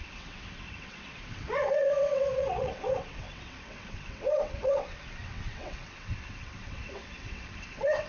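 An unseen animal making high, whining calls: one long call about two seconds in, two short ones a little after the middle, and another short one near the end.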